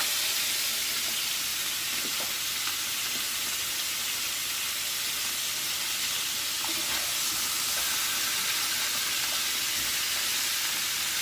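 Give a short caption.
Chicken pieces sizzling as they brown in a skillet, a steady frying hiss with a few light clicks.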